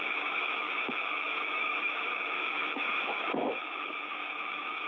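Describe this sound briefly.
Steady hiss and hum of an open, narrow-band radio link from the spacecraft, with faint steady tones.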